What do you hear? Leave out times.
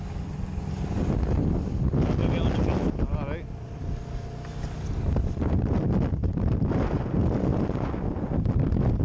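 Outboard motor of an RNLI Y-class inflatable running under way, with wind buffeting the microphone and water slapping and splashing at the hull.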